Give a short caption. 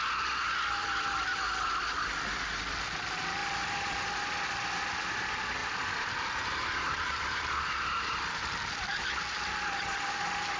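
Racing kart's Honda GX270 single-cylinder four-stroke engine running hard at race speed, heard from the driver's seat; its pitch dips and climbs back a few times as the revs fall and rise.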